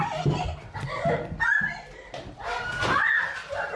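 Short bursts of laughter and exclamations in a small room, with a few sharp knocks in between.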